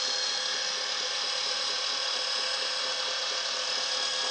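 Electric hydraulic pump of a LESU 1/16 Aoue R100E RC mining dump truck whining steadily, with several fixed high tones, as the hydraulic cylinders lift the dump bed.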